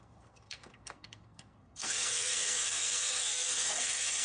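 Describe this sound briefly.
Cordless electric ratchet spinning a 13 mm socket in two short runs, loosening the bolts that hold a power steering reservoir.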